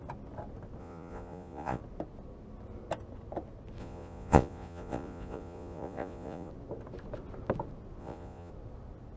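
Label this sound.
screwdriver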